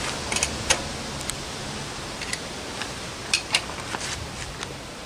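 Scattered light metallic clicks, about ten at irregular intervals, from a spanner working the axle nuts of a front hub motor, over a steady hiss.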